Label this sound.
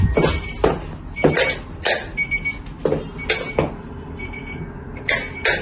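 footsteps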